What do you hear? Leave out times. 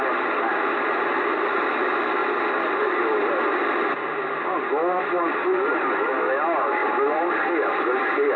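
Bearcat CB radio receiving on AM channel 28.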